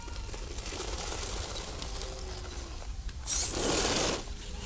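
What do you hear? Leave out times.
1:10 RC rock crawler's knobby tyres scuffing over a rubberised slope and crunching dry leaves in scraping bursts.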